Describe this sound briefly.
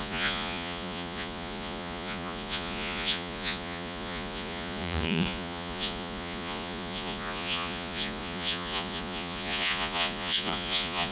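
Close-miked chewing of a mouthful of food.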